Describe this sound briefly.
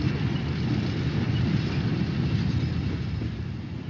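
Freight cars of a steam-hauled freight train rolling past on the rails with a steady rumble.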